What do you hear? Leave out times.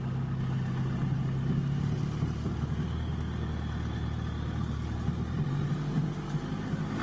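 Off-road car's engine idling steadily with no throttle.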